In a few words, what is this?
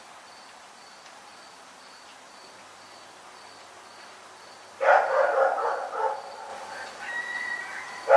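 dog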